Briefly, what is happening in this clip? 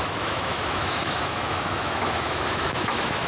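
Insects droning, a steady high-pitched buzz that does not change, with a few light clicks now and then.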